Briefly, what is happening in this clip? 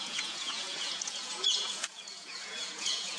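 Small birds chirping: many short, high chirps over a steady outdoor background.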